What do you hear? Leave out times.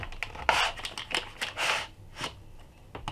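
Cardboard box and hard plastic drive tray being handled as a boxed hard drive is pulled out of its packaging: rustling, scraping and small clicks.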